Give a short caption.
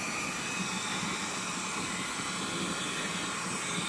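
Servo-driven film slitting and rewinding machine running at a steady speed: a low hum with several high whining tones over a hiss.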